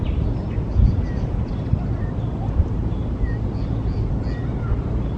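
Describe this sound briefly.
Open-air ambience with a steady low rumble of wind on the microphone and birds calling.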